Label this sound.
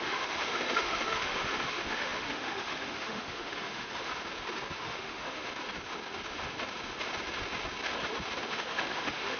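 waves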